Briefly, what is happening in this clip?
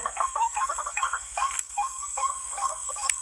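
A dense night chorus of frogs calling, many short repeated calls overlapping, over a steady high-pitched trill.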